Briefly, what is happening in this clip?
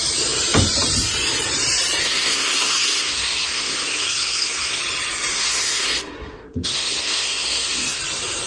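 Spray adhesive being sprayed in a long steady hiss, laid on thick.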